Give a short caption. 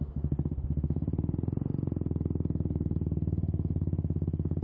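Royal Enfield Classic 350 Signals' single-cylinder engine running under way, a steady train of evenly spaced firing beats, through an aftermarket exhaust.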